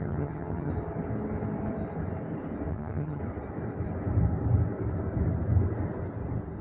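Yutong electric bus under way, heard inside the cabin: a steady rumble of road and running noise, swelling into louder low rumbles about four and a half seconds in.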